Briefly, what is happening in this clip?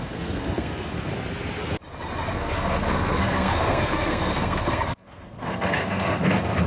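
Heavy demolition machinery: a Volvo tracked excavator's diesel engine running under load as its bucket breaks and shifts concrete rubble.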